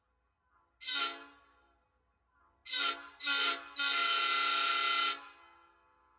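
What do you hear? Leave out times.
A Nathan AirChime five-chime train horn sounding a steady chord in four short honks, the last two in quick succession.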